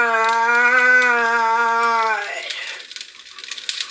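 A man's voice holding one long sung note that wavers slightly and stops about two and a half seconds in, followed by a faint hiss.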